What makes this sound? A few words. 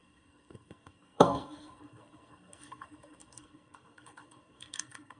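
handling objects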